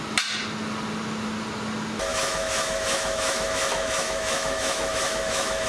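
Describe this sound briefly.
Two sharp metallic clicks as short pieces of steel bar are set down on a steel workbench, over a steady hum.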